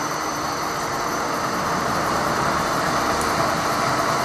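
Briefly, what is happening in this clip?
Vertical milling machine running steadily, its spinning cutter machining a part clamped in the vise as the table is fed by hand.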